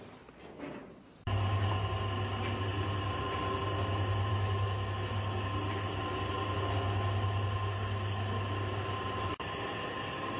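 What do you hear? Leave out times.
Electric feed mixer running with a steady low hum and a few fixed whining tones as it churns chopped corn stalks, straw and meal.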